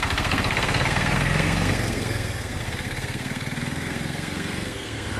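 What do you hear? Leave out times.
An engine running with a rough, pulsing hum.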